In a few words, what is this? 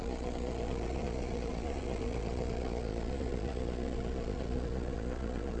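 motor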